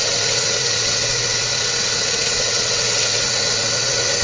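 Small portable concrete mixer running steadily, its drum turning a batch of wet concrete mix, with a steady motor hum. A single dull thump near the end.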